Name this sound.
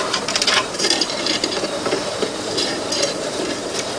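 cockatiel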